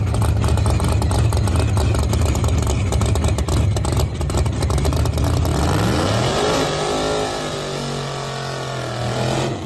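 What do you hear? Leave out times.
A drag-racing car's engine at full throttle on a pass.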